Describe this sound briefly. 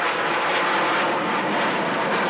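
Jet noise from a formation of Blue Angels F/A-18 Hornets flying overhead: a loud, steady, wide rushing sound with no break.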